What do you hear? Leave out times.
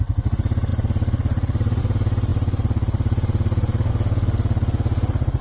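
A small motor vehicle's engine running close by, a steady low drone that starts suddenly.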